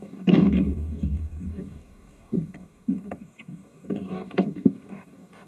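Water slapping and sloshing against a small boat's hull right beside the camera, in irregular splashes, the loudest about half a second in, with a low rumble under it for a second or so.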